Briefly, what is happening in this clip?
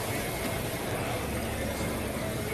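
Steady low background rumble with faint voices in the distance.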